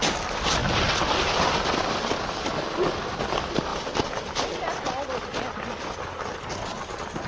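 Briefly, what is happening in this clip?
Fat tyres of a Cyrusher XF900 e-bike rolling over loose gravel, with a continuous crackling crunch of stones.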